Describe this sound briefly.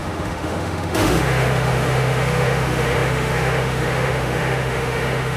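Brand-new Predator 212cc single-cylinder engine running on its stock muffler, its level shifting as the throttle is worked.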